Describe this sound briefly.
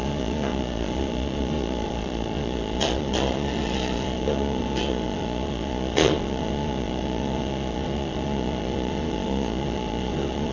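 Steady mechanical hum with a few knocks.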